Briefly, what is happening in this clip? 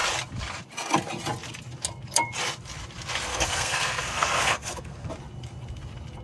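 New brake pads being slid and pressed into a car's front caliper bracket and its hardware clips.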